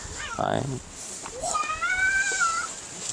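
A single drawn-out animal call about a second long, rising and then falling in pitch. A fainter, shorter call comes just before it.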